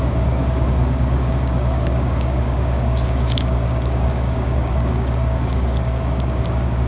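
Steady low mechanical hum, with scattered faint light clicks as alligator-clip jumper leads are handled and clipped onto a 9-volt battery and a small carburetor solenoid.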